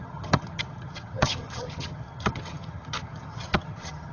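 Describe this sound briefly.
Basketball dribbled on a concrete court: a long run of sharp, irregular bounces, with shoe scuffs and footsteps.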